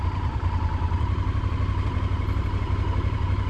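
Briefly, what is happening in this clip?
Motorcycle engine running at low revs as the bike is ridden slowly, a steady, evenly pulsing low hum.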